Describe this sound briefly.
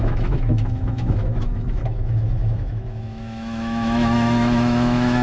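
A racing kei car's engine running hard in the cabin.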